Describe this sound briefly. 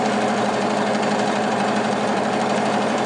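Electric sewing machine zigzag-stitching along the raw seam edges of a small cotton muslin bag.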